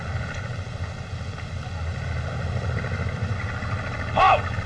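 Steady hiss of an old film soundtrack, then a man's single short shout about four seconds in: a barked drill command.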